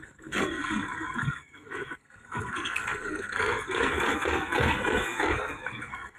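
Tractor engine running as its front dozer blade pushes soil and broken rubble, with uneven rattling and scraping.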